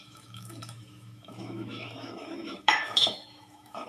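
Water poured into an aluminium pot of milky payasam, then a metal ladle stirring it and striking the pot's side with two sharp clinks about two and a half seconds in.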